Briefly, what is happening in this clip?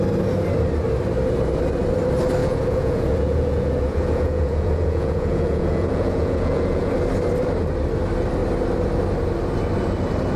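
A 30-foot 2004 Gillig Low Floor transit bus driving along, heard from inside the passenger cabin: a steady engine and drivetrain rumble with road noise.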